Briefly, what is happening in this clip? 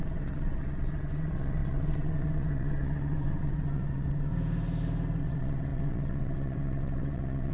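2021 Porsche 718 Spyder's 4.0-litre flat-six idling steadily, heard from inside the cabin.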